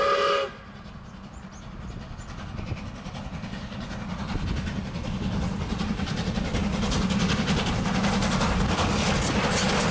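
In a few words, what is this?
steam locomotive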